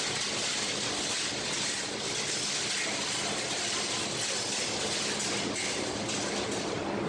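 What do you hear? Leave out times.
Frequent metallic clanks and knocks from a steel centrifugal blower housing and scaffold being handled, over a steady machinery hum.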